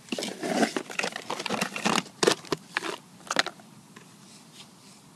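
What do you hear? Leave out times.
Plastic tackle box and a lidded plastic tub being handled up close.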